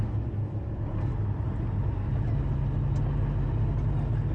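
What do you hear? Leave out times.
Engine drone and road noise inside a moving vehicle's cab, steady throughout.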